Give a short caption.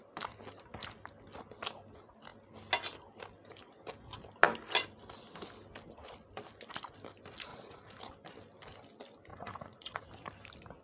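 Close-miked eating by hand: rice and shrimp curry being chewed with wet mouth clicks and smacks, and fingers squishing and mixing wet rice on a steel plate.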